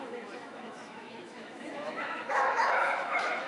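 A dog barking during an agility run, mixed with indistinct voices echoing in a large indoor hall; the loudest burst comes about two and a half seconds in.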